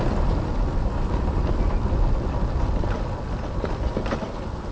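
Low, uneven rumble of a Bajaj Dominar 250 motorcycle being ridden, with a few scattered knocks, growing quieter toward the end.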